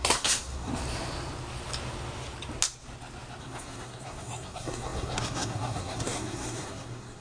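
Small long-haired dog panting with its mouth open. A few sharp clicks come in the first three seconds, the loudest about three seconds in.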